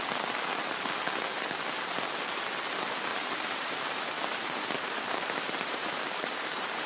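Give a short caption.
Steady rushing hiss of water with fine crackling patter throughout.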